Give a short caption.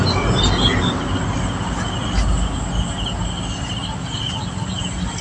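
Insects chirping in a steady high drone.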